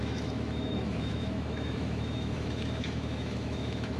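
An engine running steadily at an even speed, with a few light clicks and one sharp knock about three seconds in.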